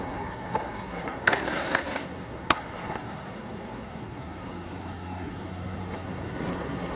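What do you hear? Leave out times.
Stunt scooter clattering and knocking on concrete.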